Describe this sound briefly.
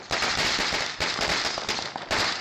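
A 4,000-count string of firecrackers going off in a loud, rapid, unbroken chain of cracks and pops.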